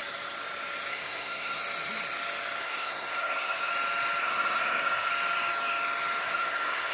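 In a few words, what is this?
domino joiner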